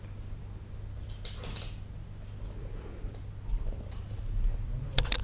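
Two Yorkshire terriers playing on a wooden floor: faint scuffling and pattering of paws, with a short rustle about one and a half seconds in. Near the end comes a run of sharp clicks and low rumbling as the older dog's fur brushes against the camera.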